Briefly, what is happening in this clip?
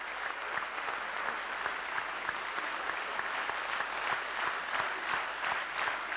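Audience applauding after the performance.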